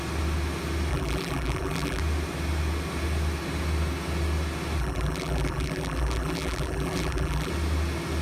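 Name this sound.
engine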